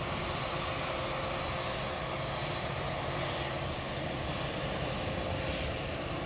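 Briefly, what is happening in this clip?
Jet engines of a Boeing 787 Dreamliner running at taxi power as the airliner taxis past, a steady, continuous jet noise.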